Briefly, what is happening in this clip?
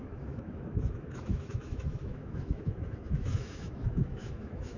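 Necktie fabric rustling, with irregular soft handling bumps as hands wrap the tie and pull it through a Windsor knot.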